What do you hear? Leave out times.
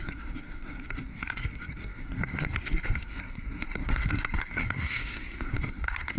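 Skis scraping and chattering over firm, chopped-up snow on a fast, steep descent, with many sharp scrapes and clicks over a low rumble of wind buffeting the camera's microphone.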